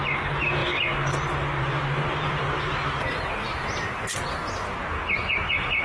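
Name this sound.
slingshot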